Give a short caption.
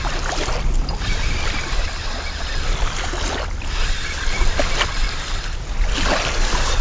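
Wind buffeting the microphone in uneven gusts, over the wash of river waves lapping at the bank.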